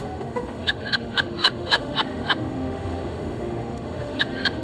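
Chirping: two quick runs of short chirps, each falling in pitch, about four a second, over a steady background hum.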